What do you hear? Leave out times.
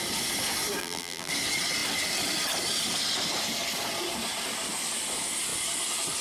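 Southern Railway S15 class No. 847 steam locomotive running past with steam hissing, over a steady rattle of wheels and running gear.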